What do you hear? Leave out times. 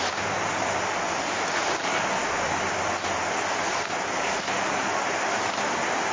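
Steady rain falling on tiled rooftops, an even hiss with no breaks.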